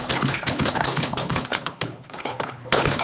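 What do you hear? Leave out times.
An Eclipse 300 automatic TRK clipping machine: two short beeps from its touchscreen control panel.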